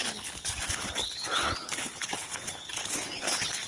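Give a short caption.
Footsteps crunching and rustling through dry leaf litter on a forest path. Over them, a bird calls again and again with short, high, falling whistles.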